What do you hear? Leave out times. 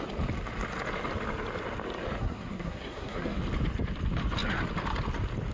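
Mountain bike descending rough dirt and rock trail: wind buffeting the microphone over a steady rumble of tyres on the ground, with frequent knocks and rattles from the bike as it hits roots and rocks.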